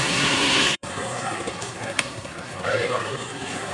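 Outdoor street background noise with a few faint spoken words, broken by a momentary dropout about a second in.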